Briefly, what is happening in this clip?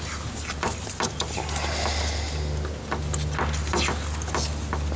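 Scattered small crackles and clicks of tape being unrolled and wrapped around wiring plugs, over a faint low steady hum.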